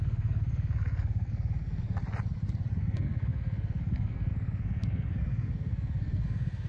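Motorcycle engine running steadily with a fast, low pulsing exhaust note, fading out near the end.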